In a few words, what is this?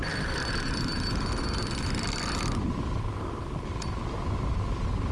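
fishing reel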